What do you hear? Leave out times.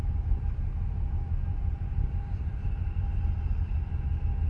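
Deep, steady engine rumble of a large container ship and its attending tug moving slowly through the harbour.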